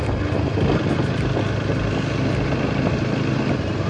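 Motorcycle engine running steadily while riding slowly, with a haze of wind and tyre noise on a wet road.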